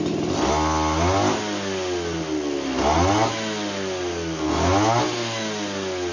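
Kioritz ER311 brush cutter's 31 cc two-stroke engine being revved in short throttle blips about every two seconds, each rising sharply in pitch and then falling back toward idle.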